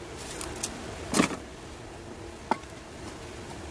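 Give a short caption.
Gritty potting mix and small stones rattling and scraping against a glazed ceramic pot while a succulent is repotted. Scattered irregular clicks and taps come from hands and tools handling the pot.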